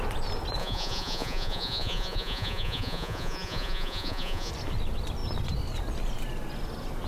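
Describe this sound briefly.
Small songbirds singing.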